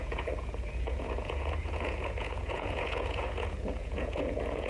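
Clear plastic packaging crinkling and rustling as it is handled, in many small irregular crackles, over a low steady hum.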